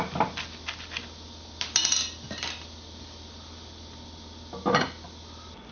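Kitchen pot being handled: a wooden spoon knocks a few times against the pot and its contents, there is a sharp ringing clink about one and a half seconds in, and a glass lid is set down on the pot about four and a half seconds in.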